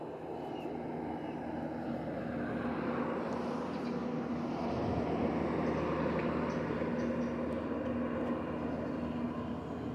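A steady mechanical drone with a low hum, growing louder over the first few seconds and then holding.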